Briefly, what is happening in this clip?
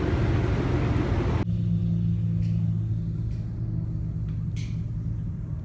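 A steady low machine hum.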